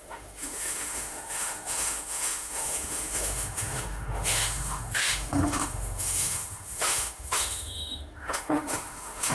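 Thin plastic bag rustling and crinkling with short crackles and knocks, as dry bait powder is tipped from a plastic basin into the bag and the basin is knocked against it.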